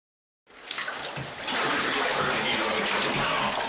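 Water sloshing in a baptistery tank as a person wades waist-deep in it, starting abruptly about a second in and growing louder.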